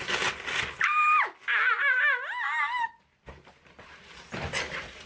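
Shoebox tissue paper rustling, then a high-pitched excited squeal about a second in, followed by a wavering, trilling squeal that breaks off near the middle. After a brief gap, softer paper rustling and a click follow.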